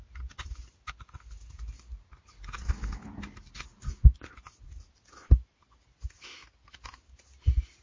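Small clicks and ticks of a precision screwdriver working the screws of a camera lens's metal bayonet mount, with hands handling the lens, played three times fast. A few louder knocks stand out about four, five and a half, and near eight seconds in.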